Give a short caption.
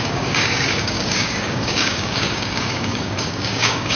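Kitchen knife peeling the thick skin off a cassava root.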